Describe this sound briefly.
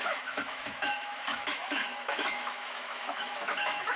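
Irregular knocks and metallic clinks of footsteps on steel stair treads while a heavy white oak platform is carried up the stairs and bumps against them, with brief squeaks mixed in.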